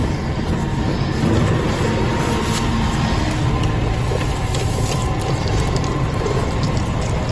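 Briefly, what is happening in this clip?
Christ automatic car wash heard from inside the car's cabin: the machine runs with a steady low rumble while water sprays over the car.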